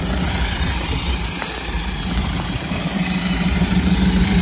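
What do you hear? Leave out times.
Modified solid-axle Mahindra Thar's engine running steadily at low revs while rock crawling.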